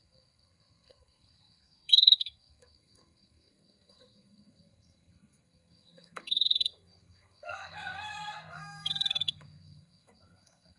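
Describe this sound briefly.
Female canary giving short, sharp call chirps, about six spread irregularly, the calls a hen uses to call a male.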